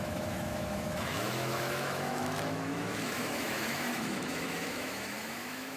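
Two vintage drag cars' engines running loud at the starting line, then launching about a second in and accelerating away down the strip. The engine pitch climbs, drops back at each gear shift and climbs again, and the sound fades as the cars pull away.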